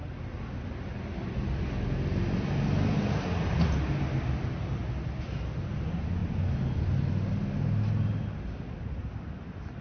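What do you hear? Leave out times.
Street traffic.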